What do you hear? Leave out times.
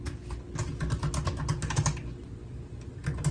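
Typing on a laptop keyboard: several runs of quick keystrokes with short pauses between them.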